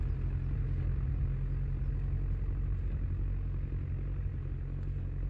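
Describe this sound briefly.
International Harvester 844 AS tractor's four-cylinder diesel engine running steadily under load as it tows a grassland roller.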